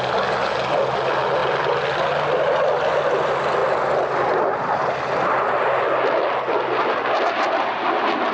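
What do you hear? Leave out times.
Eurofighter Typhoon's twin Eurojet EJ200 turbofans, a steady loud jet engine noise from the fighter flying its display.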